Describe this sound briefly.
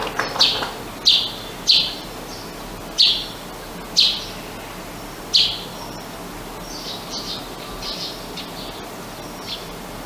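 Sparrow chirping.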